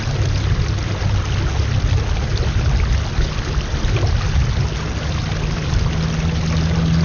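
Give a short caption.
Water rushing and splashing along the hull of a fishing kayak moving across calm water.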